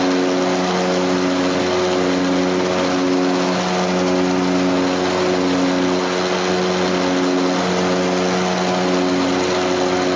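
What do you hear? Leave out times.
Twin turboprop engines and propellers of a CAL FIRE OV-10A Bronco air attack plane in cruise, heard inside the cockpit as a loud, steady drone over airflow hiss.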